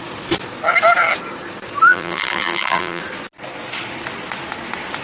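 Pet parrot giving a short wavering call about half a second in, set among sharp clicks and taps. The loudest of these is a single sharp click just before the call, and a second cluster of clicks follows a little later.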